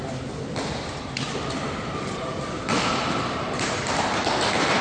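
Badminton racket striking a shuttlecock with a sharp crack about one and a half seconds in, and another sharp hit about a second later, in a large echoing sports hall with voices in the background.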